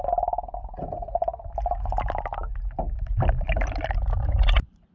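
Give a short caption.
Underwater sound picked up by a submerged camera as a hand moves a flathead through the water beside a boat hull: muffled sloshing and gurgling with clicks and knocks over a steady hum.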